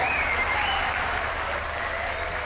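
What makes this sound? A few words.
audience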